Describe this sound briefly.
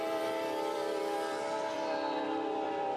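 Freight train's diesel locomotive air horn.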